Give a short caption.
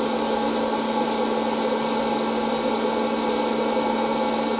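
Electric hot-air popcorn popper's fan motor running steadily, a loud even whir with a hum, blowing hot air over the kernels while they heat, none popping yet.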